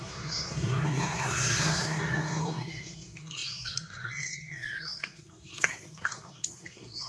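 Outdoor ambience with short, high chirping calls scattered throughout. For a couple of seconds near the start a rushing noise with a steady low hum rises and fades, and in the second half a string of sharp clicks and taps comes irregularly.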